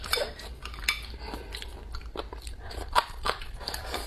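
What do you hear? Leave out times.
Close-miked chewing and biting of food, with many small crunches and clicks coming irregularly throughout, over a steady low hum.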